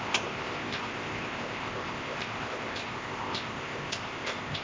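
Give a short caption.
Mouth chewing food up close: scattered soft clicks and smacks at an uneven pace over a steady background hiss.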